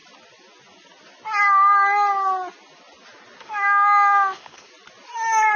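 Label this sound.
cat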